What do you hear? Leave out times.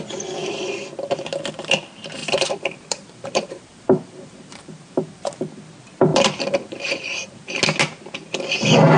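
Handling noise of small plastic Littlest Pet Shop figurines being moved by hand over a hard surface: scattered taps and knocks with short spells of rustling.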